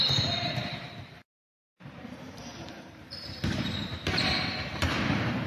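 Basketball bouncing on a gym floor amid players' footsteps, with several sharp thuds echoing in the large hall. The sound cuts out completely for about half a second, about one and a half seconds in.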